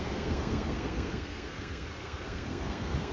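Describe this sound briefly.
Ocean surf breaking and washing up a sand beach in a steady rush, with wind rumbling on the microphone.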